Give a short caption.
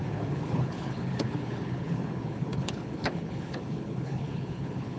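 Inside a car driving through a flooded street.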